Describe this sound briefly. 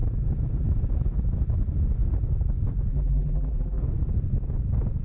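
Wind rushing and buffeting the microphone on a motorcycle riding at road speed: a loud, steady, low rush.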